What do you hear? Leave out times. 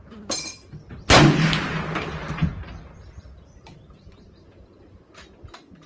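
Three rifle shots, each with a long echoing tail.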